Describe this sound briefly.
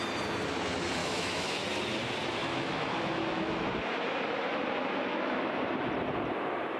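An Airbus A330-200 airliner passing low overhead on final approach, with its twin jet engines at approach power.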